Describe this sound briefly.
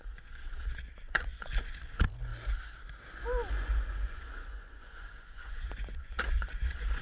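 Snowboard sliding down a groomed run: the board's edges hissing and scraping on the snow under a steady low rumble of wind buffeting the microphone.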